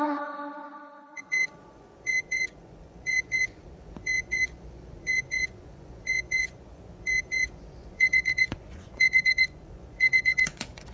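Small round alarm clock beeping: high double beeps about once a second, which quicken into runs of four beeps near the end and then stop.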